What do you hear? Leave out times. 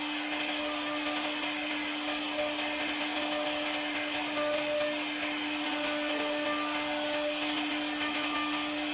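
CNC router spindle running with a steady high whine as its bit carves relief patterns into a wooden door panel, over a hiss of cutting. Short higher tones come and go on top.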